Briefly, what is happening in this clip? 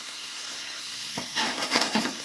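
Plant-based burger patties sizzling in a frying pan, a steady hiss with scattered knocks and clicks.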